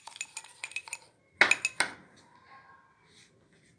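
Metal spoon clinking and scraping against a ceramic cup while coffee, sugar and a little hot water are beaten by hand into a paste. Quick taps in the first second, two louder clinks about halfway, then it goes quiet.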